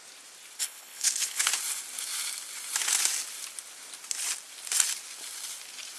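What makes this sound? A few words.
rustling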